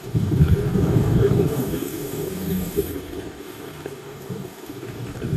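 Air bubbles rumbling and gurgling past an underwater camera: a burst about half a second in that lasts a few seconds, then another building near the end, typical of a diver's exhaled breath.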